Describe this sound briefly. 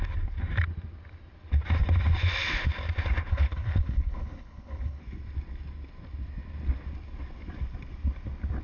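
Skis sliding and scraping over packed snow, with wind buffeting a helmet-mounted camera's microphone as a low rumble.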